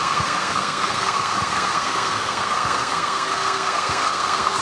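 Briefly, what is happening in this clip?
Steady machinery noise of a food-processing plant: a hiss with a constant whine running through it. Low thumps from footsteps and handling come and go.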